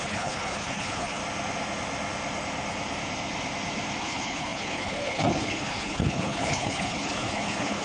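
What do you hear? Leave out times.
Diesel engines of heavy-duty rotator tow trucks running steadily.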